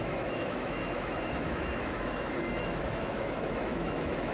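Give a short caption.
Steady, even din of a busy exhibition hall, with faint high tones that come and go.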